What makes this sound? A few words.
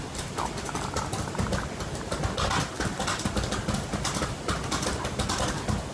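handling noise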